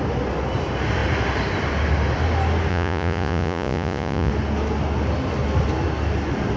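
Steady city traffic noise on a rain-wet avenue: a deep, wavering rumble of heavy vehicles under an even hiss.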